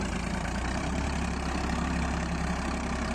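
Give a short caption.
Massey Ferguson tractor's diesel engine running steadily while pulling a heavily overloaded trolley.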